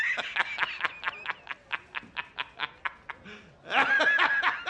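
The J. Jonah Jameson laughing meme: a man laughing hard, a high shrill cry, then a fast run of short 'ha' sounds about six a second, and another shrill cry about four seconds in.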